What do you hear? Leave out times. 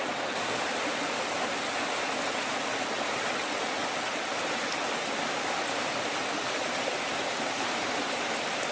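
Shallow rocky stream rushing steadily over stones.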